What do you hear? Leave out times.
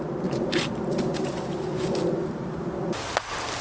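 Hatchet chopping into a short log set on a tree stump.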